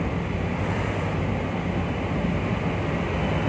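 Steady background noise with no distinct events, an even hiss of room tone.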